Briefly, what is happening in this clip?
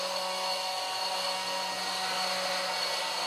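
Homemade CNC router's spindle motor running steadily with a high whine while its bit mills a groove into a board, and a lower hum that swells and fades under it.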